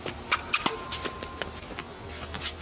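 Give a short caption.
Tennis rally on an outdoor hard court: sharp pops of the racket strings striking the ball, trading back and forth, with ball bounces and quick footsteps in between.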